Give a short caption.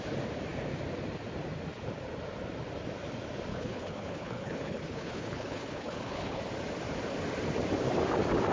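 Rough sea surf breaking and washing onto a sand beach: a continuous rushing of waves, with wind buffeting the microphone.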